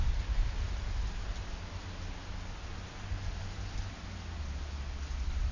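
Steady rain falling on pavement, an even hiss throughout, with a low rumble underneath.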